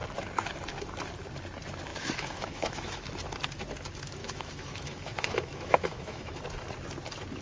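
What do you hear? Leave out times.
White-tailed deer hooves stepping on packed snow and frozen ground, giving irregular knocks and crunches at uneven intervals.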